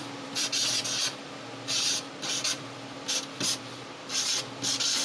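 The broad chisel tip of a dual-tip alcohol-based sketching marker drawn across paper while writing letters, in about a dozen short hissing strokes. A faint steady hum lies underneath.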